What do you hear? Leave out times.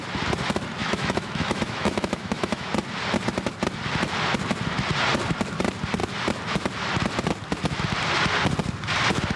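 Fireworks display.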